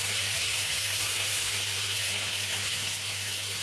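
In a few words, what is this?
frying food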